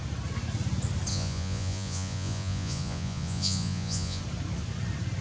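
Newborn macaque squeaking: a string of short, high-pitched calls that fall in pitch, several close together in the middle, over a steady low rumble.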